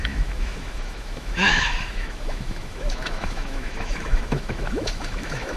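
Water sloshing and dripping around a kayak and its paddle in shallow pond water, close to the camera, with small splashes, plinks and knocks throughout and one louder rush of splashing about two seconds in.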